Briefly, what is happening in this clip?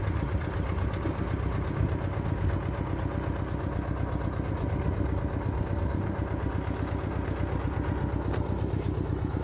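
Farm tractor's diesel engine idling steadily close by.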